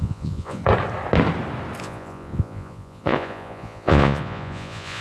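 Aerial fireworks shells bursting: several sharp bangs a second or two apart, each trailing off in a rumble, the loudest about four seconds in.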